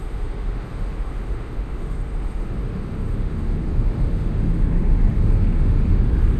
Dongshan Station, Yilan County - In the station hall
In the first floor lobby of the station, At the top of the track, After the train arrived at the station, Again, off-site Binaural recordings, Zoom H4n+ Soundman OKM II
Yilan County, Taiwan